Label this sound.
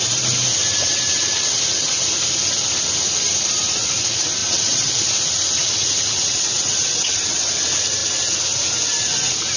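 frying food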